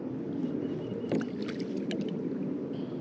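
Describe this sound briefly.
Water splashing and sloshing against the side of a kayak as a hooked stingray is unhooked at the hull.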